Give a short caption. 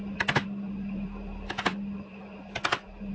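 Hammer striking a wood chisel into a timber roofing batten.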